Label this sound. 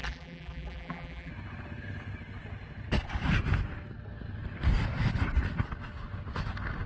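ATV engine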